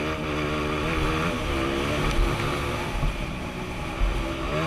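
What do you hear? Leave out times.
Tuned Honda CRF230's single-cylinder four-stroke engine revving up and down through the gears under hard riding, heard from a camera on the bike with wind buffeting on the microphone.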